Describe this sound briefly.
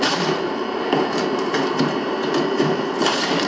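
Scraping and rubbing against a painted wall, a run of irregular scratchy strokes over a steady hiss.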